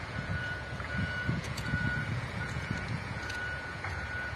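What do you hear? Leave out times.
A construction vehicle's reversing alarm beeps repeatedly.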